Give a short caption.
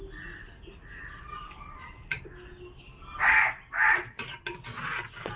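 Crows cawing in a run of short repeated calls.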